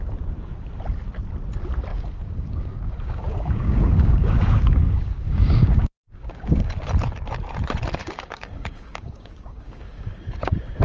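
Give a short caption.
Wind rumbling on the microphone over sea water lapping and splashing.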